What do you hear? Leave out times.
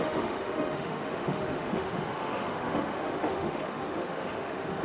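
PESA electric multiple unit in PKP Intercity livery rolling slowly past along the platform.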